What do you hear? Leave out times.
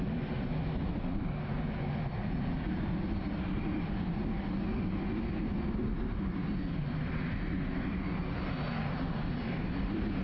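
Jet airliner engines running, loud and steady, mostly a low rumble with a faint steady hum above it.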